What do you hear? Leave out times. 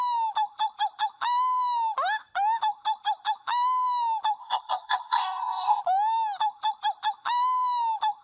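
Seagull calling over and over.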